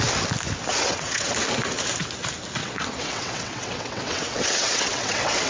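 Footsteps and rustling in dry grass and brush, irregular and crackly, with a louder rustle about four and a half seconds in.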